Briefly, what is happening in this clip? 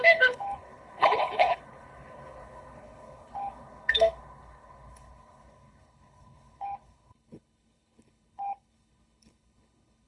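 Samsung SGH-E700 flip phone previewing a short chiming message tone through its small speaker; the tone rings out and fades.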